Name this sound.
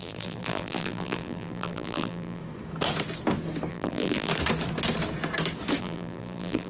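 fiber connector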